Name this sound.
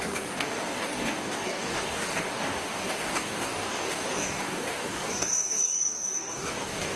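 electric train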